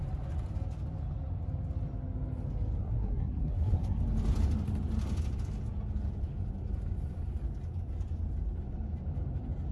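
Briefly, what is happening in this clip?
Scania Irizar Intercentury bus heard from inside the passenger cabin while under way: a steady low engine and road rumble.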